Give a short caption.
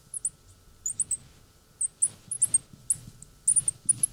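Marker pen squeaking on the glass of a lightboard as words are written.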